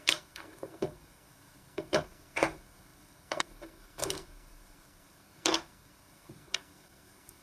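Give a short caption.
Small metal parts of a miniature model engine and its supercharger clicking and knocking as they are handled, unscrewed and set down on a cutting mat: irregular sharp taps with quiet gaps between them.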